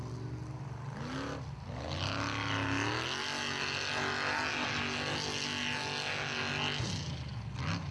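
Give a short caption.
Formula offroad buggy's engine held at high revs.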